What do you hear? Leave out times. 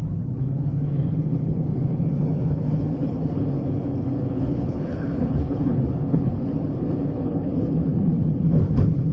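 Car engine and road noise heard from inside the moving car's cabin: a steady low rumble whose engine pitch rises and falls as the car speeds up and slows down.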